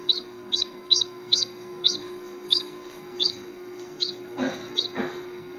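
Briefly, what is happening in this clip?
A hatching chicken chick peeping inside its cracked eggshell.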